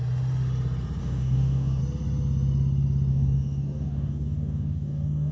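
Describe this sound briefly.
Toyota LandCruiser 200 Series V8 engine working hard under load, trying to drive out of soft sand while towing a boat trailer.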